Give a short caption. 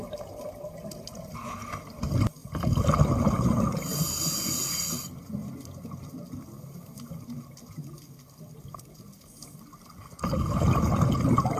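Scuba breathing through a regulator, heard close up underwater.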